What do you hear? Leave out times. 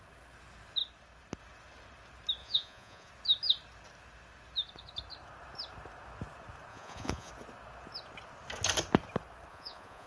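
Chicken chicks peeping: many short, high cheeps that drop in pitch, scattered throughout.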